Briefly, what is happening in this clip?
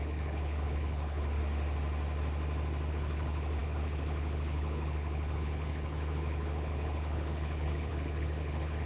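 Large band sawmill running steadily as its blade cuts through a big log: a loud, even, low drone with no letup.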